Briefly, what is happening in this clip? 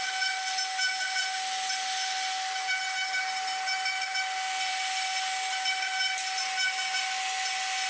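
High-speed 2.2 kW spindle of a Woodpecker DP1212 CNC router, with an engraving bit cutting brass: a steady whine over a hiss.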